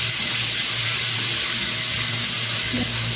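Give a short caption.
Chopped shallots, tomatoes, garlic and dried red chillies sizzling in hot oil in a metal kadai while a metal spatula stirs them: a steady frying hiss with a few light knocks of the spatula against the pan.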